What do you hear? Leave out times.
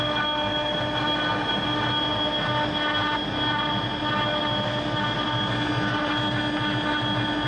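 Mini CNC router (BJD6060) spindle running with a steady whine of several held tones, while its engraving bit cuts into an aluminium plate with a continuous rough metallic scraping.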